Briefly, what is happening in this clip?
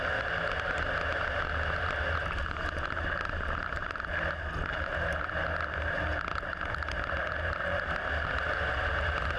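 IMCA Modified dirt-track race car's V8 engine running steadily under load, heard from inside the open cockpit.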